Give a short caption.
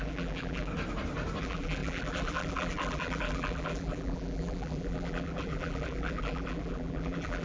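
Yellow Labrador retriever panting hard, a steady run of quick open-mouthed breaths that breaks off briefly a couple of times.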